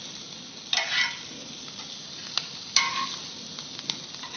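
Shrimp sizzling faintly on a charcoal grill grate as they are turned with metal tongs, with a few sharp clicks of the tongs against the grate.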